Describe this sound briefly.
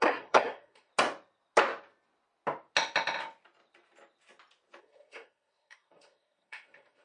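Hammer blows on wood. A few light taps.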